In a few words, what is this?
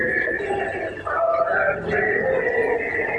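voice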